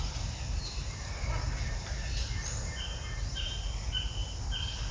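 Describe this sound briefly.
Outdoor ambience of birds chirping in short, repeated high notes over a steady low rumble.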